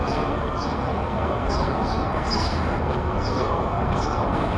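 A small bird chirping over and over in short high notes, over the steady rushing rumble of a twin-engine jet airliner passing overhead on its landing approach.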